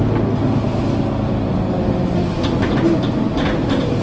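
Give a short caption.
Mercedes-Benz Citaro G articulated bus's OM457 six-cylinder diesel and ZF Ecomat 6HP automatic gearbox, driving in the low gears; the engine note rises and falls as the bus pulls through the gears.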